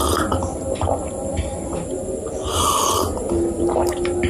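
A person breathing out hard through the mouth twice, about three seconds apart, against the burn of very spicy noodles, with a few small clicks near the end.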